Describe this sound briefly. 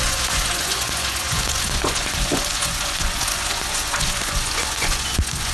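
Sliced onions frying in hot olive oil in a metal pan: a steady sizzle as they are stirred with a spatula, with a few sharp knocks of the spatula against the pan.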